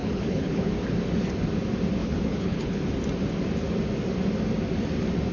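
Steady low rumble of a room's ventilation or air-conditioning, with a few faint clicks of paper and tape being handled as straw pieces are pressed down.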